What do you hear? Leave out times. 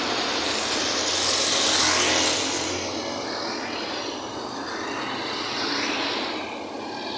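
Road traffic noise heard from a moving vehicle.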